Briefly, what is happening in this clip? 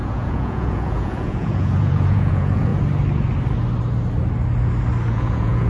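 Road traffic on a multi-lane street: cars passing steadily.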